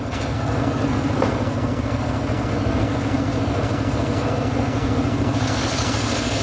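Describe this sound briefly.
Homemade engine-driven circular sawmill running steadily while its large blade rips sengon logs into beams. The engine drones low under a high hiss of cutting, and the hiss drops away for a couple of short stretches.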